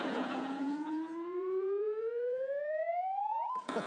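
A siren-like wailing tone that rises steadily in pitch for nearly four seconds, then cuts off abruptly.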